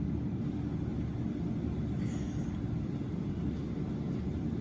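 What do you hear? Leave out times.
Steady low rumble of outdoor background noise with a faint steady hum and no clear events.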